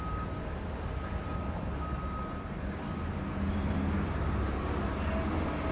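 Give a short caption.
Airport baggage-claim hall ambience.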